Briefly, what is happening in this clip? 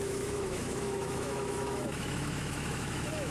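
Tractor engine running steadily while pulling a trailer.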